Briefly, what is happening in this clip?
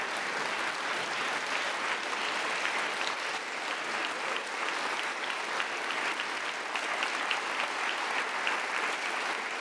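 Audience applauding.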